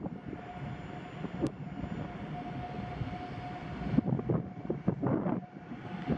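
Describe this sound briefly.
An electric express train, a PKP Intercity EU44 Husarz locomotive hauling a long rake of coaches, approaching and passing through the station at speed.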